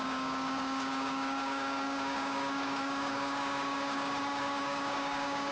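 Electric countertop blender switched on, its motor spinning up in the first moment and then running at a steady pitch, blending a thick egg, onion and garlic marinade with very little liquid.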